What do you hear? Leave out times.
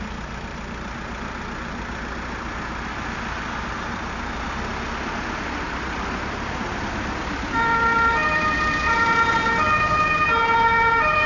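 Road traffic noise.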